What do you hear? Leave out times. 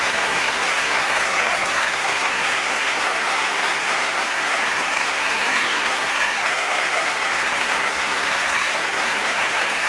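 A large theatre audience applauding steadily, many hands clapping at once, with a few faint voices calling out over it.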